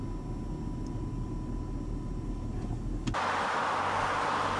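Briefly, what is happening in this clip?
Diesel train engines running steadily at a distance.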